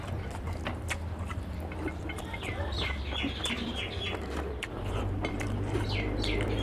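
A bird chirps in two quick runs of repeated notes, about two and a half seconds in and again near the end. Under it are short wet clicks and smacks from fingers wiping curry off a plate and being licked, over a low steady hum.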